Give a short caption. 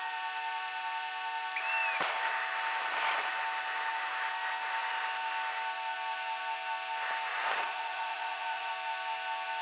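A steady whine made of several held tones, with a few brief scuffs or rustles over it and some short wavering whistles.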